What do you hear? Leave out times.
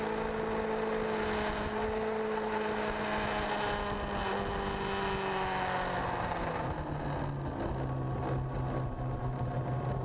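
Motorcycle engine heard from an onboard camera on track, its pitch dropping and climbing repeatedly as the bike slows for bends and accelerates out of them.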